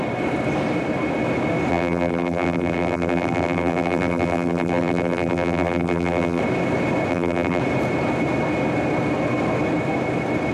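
Class 20 D8098 and Class 31 D5830 diesel locomotives standing at the platform with their engines idling: a steady, loud engine rumble with a constant high whistle over it.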